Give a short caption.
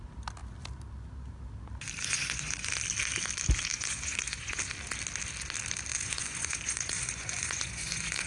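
Crackling and clicking handling noise around an RC crawler's overheated, smoking Mabuchi 540 brushed motor.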